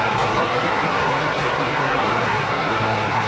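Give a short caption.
Kingston HD-2660 gap-bed engine lathe running under power: its 15 HP main motor and geared headstock give a steady hum with a constant gear whine.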